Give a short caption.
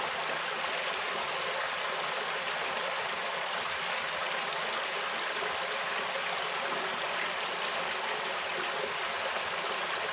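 Steady rush of pumped water pouring onto and draining through a homemade fleece (Vlies) filter for a koi pond.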